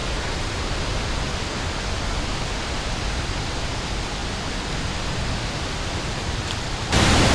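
Steady rushing roar of a waterfall (Rainbow Falls on the Wailuku River), becoming abruptly louder near the end.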